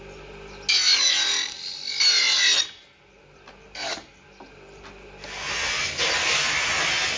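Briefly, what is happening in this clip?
Thin wooden ruler strips worked on a small motor-driven bench machine, giving short rasping bursts.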